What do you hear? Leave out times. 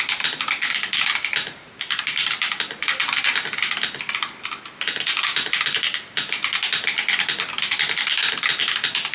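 Typing sound test on a Nuphy Halo96 mechanical keyboard with its stock Gateron Baby Kangaroo switches and thick keycaps.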